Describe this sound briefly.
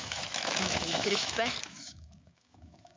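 Close rustling and crinkling from hands working around the sapling and pot, with a few short spoken words.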